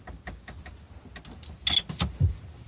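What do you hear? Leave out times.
A wrench working the small steel jam nut on a shifter's stop screw, metal clicking and clinking against metal. Light scattered ticks come first.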